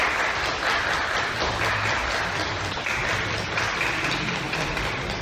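A crowd of people applauding steadily.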